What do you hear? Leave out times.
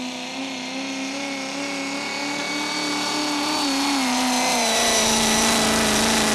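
Turbocharged diesel pulling truck at full throttle, its engine held at high revs with a steady turbo whistle and growing louder as it comes down the track.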